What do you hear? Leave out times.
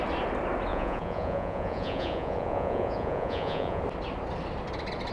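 Outdoor rural background noise with faint, scattered bird calls.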